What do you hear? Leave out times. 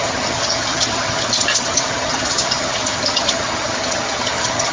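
Hot deep-frying oil sizzling steadily, crackling with frequent irregular sharp pops.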